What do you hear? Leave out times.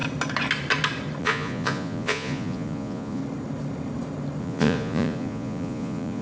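A utensil knocking and clinking against a ceramic-coated cooking pot, a dozen or so sharp taps in small clusters with pauses between, over a steady low hum.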